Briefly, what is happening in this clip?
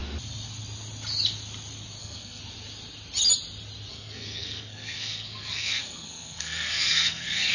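Parrot calls.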